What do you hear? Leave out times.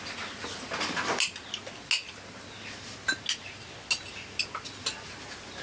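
Metal spoon clinking and scraping against a soup bowl as someone eats, a string of sharp separate clinks.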